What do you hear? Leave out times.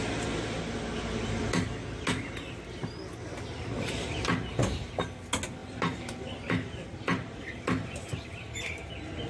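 Butcher's cleaver chopping meat on a wooden log chopping block: about fourteen sharp single chops at an uneven pace, sometimes two in quick succession.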